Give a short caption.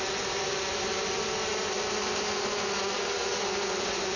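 Honey bees of a freshly installed nucleus colony buzzing steadily at the hive entrance.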